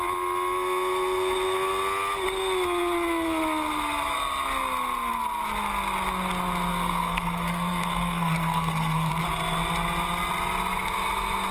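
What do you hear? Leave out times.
2008 Yamaha R6's 600 cc inline-four engine running hard on track, its pitch rising and falling with throttle and gear changes.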